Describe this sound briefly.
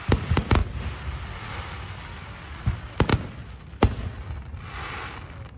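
Aerial firework shells bursting overhead: a run of sharp booms at irregular intervals, several coming in quick succession, with a noisy wash between the bangs.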